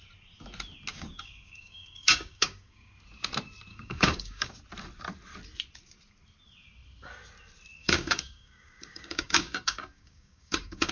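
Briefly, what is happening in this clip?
Reloaded plastic shotgun shells being set one by one into a plastic 25-shell holder.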